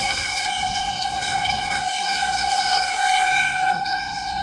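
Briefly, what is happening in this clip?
Freight car wheels squealing against the rail as the train rounds a curve.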